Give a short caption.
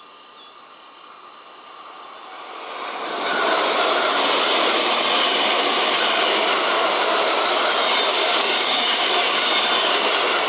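A WESTbahn Stadler KISS double-deck electric multiple unit passes at speed, its wheels rumbling on the rails.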